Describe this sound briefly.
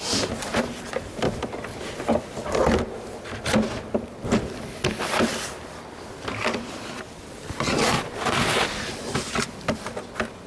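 A heavy fabric friction pad being spread over a cruise missile's body and strapped down: irregular rustling and scraping of the pad material, with scattered knocks and clicks from the straps and fittings.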